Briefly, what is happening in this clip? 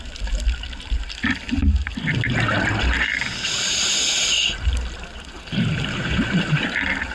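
Scuba diver breathing through a regulator underwater.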